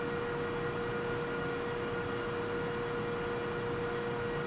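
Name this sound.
machine hum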